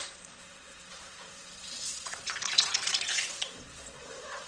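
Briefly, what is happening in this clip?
Wet felted wool hat being kneaded and wrung out by hand in a plastic basin of soapy water: splashing, squelching and water pouring off it back into the basin, in several bursts.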